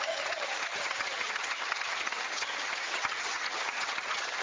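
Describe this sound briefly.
Large audience applauding, dense and unbroken.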